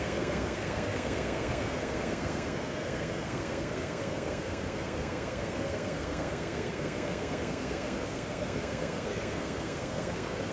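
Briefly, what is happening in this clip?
Waterfall pouring: a loud, steady rush of falling water, heaviest in its low tones.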